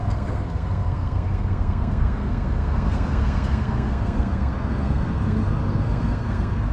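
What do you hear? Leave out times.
Road traffic on a city street.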